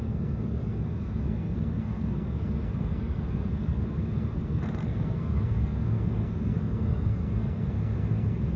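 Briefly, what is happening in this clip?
Steady cabin noise of an Embraer 175 on approach: the low drone of its General Electric CF34 turbofan engines and airflow past the fuselage, heard from a window seat over the wing.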